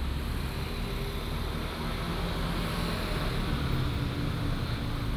陳氏宗祠, Jincheng Township - In front of the traditional architecture
In the street, In front of the traditional architecture, Traffic Sound